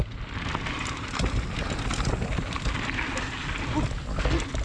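Mountain bike riding fast down a rough dirt trail, heard from a chest-mounted camera: wind rumbling on the microphone under a dense run of rattles and knocks from the bike and its tyres over the ground.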